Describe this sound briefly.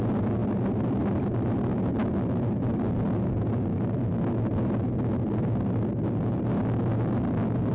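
Steady, loud rush of wind and rolling noise on the microphone of a camera riding on a mountain bike along a paved road, with a steady low drone underneath.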